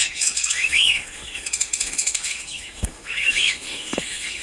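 A flock of budgerigars chattering, with many quick rising-and-falling chirps overlapping, and a single sharp knock about three seconds in.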